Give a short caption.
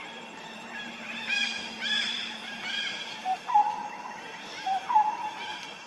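Animal calls.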